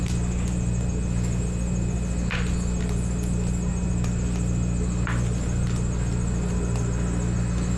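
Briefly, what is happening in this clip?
Sports trading cards being handled and set down on a table mat.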